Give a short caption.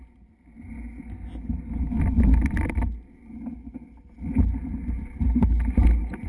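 Mountain bike riding over a rough dirt trail.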